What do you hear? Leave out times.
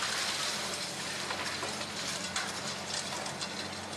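Hydraulic demolition excavator's engine running steadily while its crusher jaws crunch through reinforced concrete balconies and bend metal railings and rebar, with rubble clattering down.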